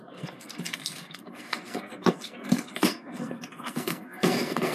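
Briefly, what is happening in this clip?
Cardboard shipping boxes being handled while their packing tape is scraped with a key and torn open: a run of sharp scrapes, clicks and rips.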